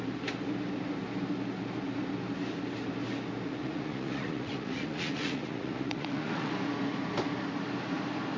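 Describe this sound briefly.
Steady mechanical drone with a constant low hum, broken by a few short rubbing and tapping sounds of a cloth wiping a tabletop.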